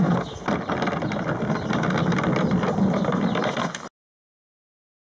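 Small wheeled toy cart rolling across wooden decking as it is pulled along on a string, with scattered clicks and knocks; the sound cuts off suddenly to silence about four seconds in.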